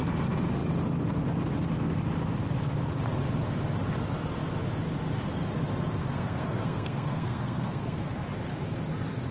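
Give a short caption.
Steady outdoor background noise, an even low rumble that slowly swells and eases, with no clear calls or knocks standing out.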